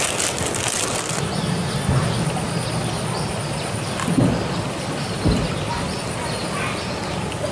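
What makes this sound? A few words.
water splash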